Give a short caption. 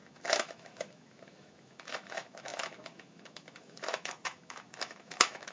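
Plastic 3x3 Rubik's Cube being turned fast during a speed solve: rapid clicking and clacking of the layers, in quick bursts of turns with short pauses between them.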